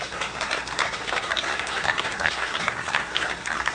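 Audience applauding, faint and steady, with a low hum underneath.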